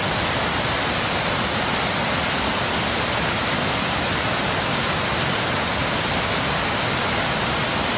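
Waterfall, whitewater rushing down over rock ledges: a steady, even rush of water.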